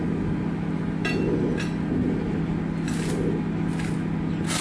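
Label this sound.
scraping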